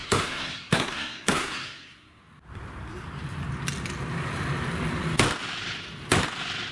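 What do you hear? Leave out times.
Pistol shots fired in quick strings.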